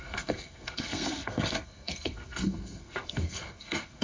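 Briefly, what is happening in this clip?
Scattered light clicks and knocks.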